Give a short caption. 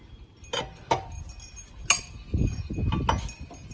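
Four-way cross lug wrench turning lug nuts on a van's alloy wheel, the steel bar clicking, rattling and ringing metallically as it is spun and shifted, at irregular intervals. Low rumbles come and go underneath.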